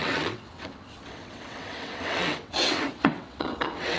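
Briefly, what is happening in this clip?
Japanese pull saw crosscutting a strip of hardwood on a bench hook.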